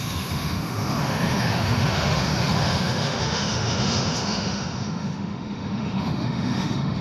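A steady, loud engine-like drone that swells about a second in and eases off near the end.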